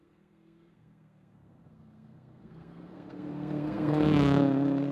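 Subaru Impreza rally car's flat-four engine growing louder as the car approaches on gravel. It passes close about four and a half seconds in with a brief hiss of sprayed gravel, then starts to fade.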